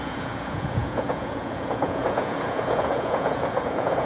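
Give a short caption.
TransPennine Express Class 185 diesel multiple unit passing at speed: its diesel engine and wheel-on-rail noise swell to a loud peak and fade away.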